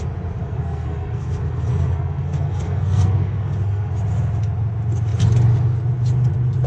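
Steady low machinery hum, with small scattered clicks and ticks as wires and plastic connectors are handled inside an HVAC rooftop unit.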